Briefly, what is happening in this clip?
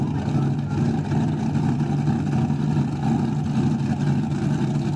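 Mud racing truck's engine idling loudly and steadily, with no big revs.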